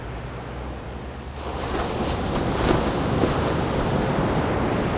后沃村, Beigan Township - Sound of the waves
Sound of the waves, Very hot weather
Zoom H6 XY